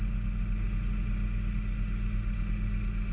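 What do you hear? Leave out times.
Bell 206A helicopter's Allison 250 turboshaft engine and rotor running steadily on the ground, heard inside the cabin: a loud, even low drone with a thin, steady whine above it.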